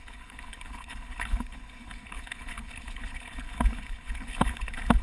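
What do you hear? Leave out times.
Mountain bike rattling and clattering over a rocky trail, with wind buffeting the bike-mounted or helmet camera microphone.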